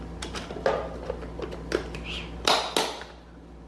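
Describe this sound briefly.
A glass food-storage container being handled.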